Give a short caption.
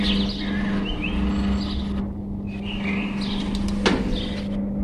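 Small birds chirping repeatedly over a steady low electric hum from the motor arms of an automatic swing gate as it closes.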